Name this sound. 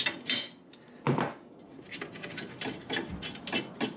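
ratchet wrench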